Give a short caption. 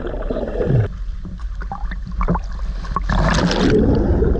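Ocean surf heard through an action camera half in and half out of the water: muffled underwater rumbling and gurgling of churning water, broken by several loud surges as waves break over the camera.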